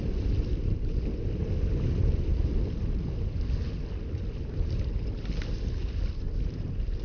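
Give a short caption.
Strong wind rumbling on the microphone, with waves washing around a pedal-driven kayak under way.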